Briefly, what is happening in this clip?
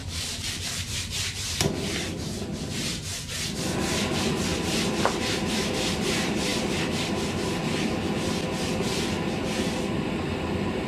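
Handheld butane gas torch firing. A rapid crackling tick comes first.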